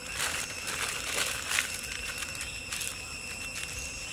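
Aluminium foil crinkling in short bursts as hands twist and crimp the end of a long foil-wrapped bundle.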